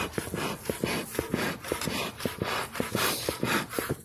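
Bee smoker's bellows pumped in a quick run of breathy puffs, about three to four a second, stopping shortly before the end.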